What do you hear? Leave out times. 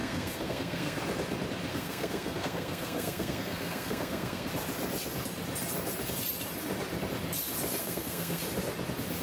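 Freight train cars rolling past close by, steel wheels clicking over the rail joints in a steady rhythm.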